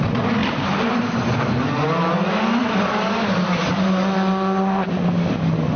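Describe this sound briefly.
Rally car engines revving hard through the gears as the cars pass one after another, the pitch repeatedly climbing and dropping at each gear change and sweeping down under braking, with tyre noise on the wet tarmac.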